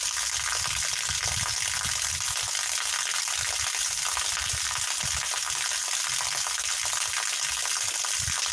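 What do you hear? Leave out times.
Steady hiss of water pouring from a garden hose and splashing onto the grass.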